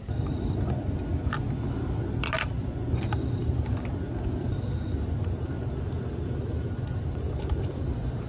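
Small clicks and taps of bolts, washers and a hex key being handled on a handguard's mounting bracket, with a sharper click about two seconds in, over a steady low rumble.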